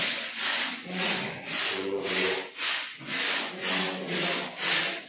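Wide paint brush rubbing back and forth on a plastered wall, laying on mint-green emulsion in steady, even strokes of about two a second.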